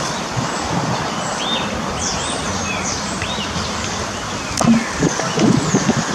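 Steady outdoor background noise with small birds chirping several times, then a sharp click about four and a half seconds in followed by a quick, irregular run of loud dull thumps close to the microphone.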